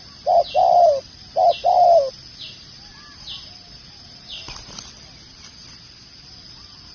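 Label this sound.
dove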